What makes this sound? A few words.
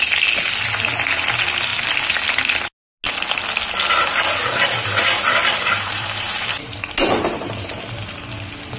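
frying food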